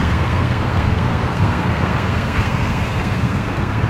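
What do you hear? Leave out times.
Steady wind rumble on the microphone, with road noise from a bicycle rolling over pavement.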